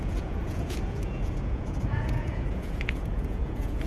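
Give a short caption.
Pencil scratching on notebook paper in short, irregular strokes, over a steady low rumble.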